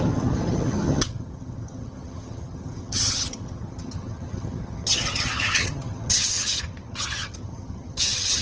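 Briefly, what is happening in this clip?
Aerosol carburetor cleaner sprayed through a straw nozzle into a chainsaw carburetor's fine passages.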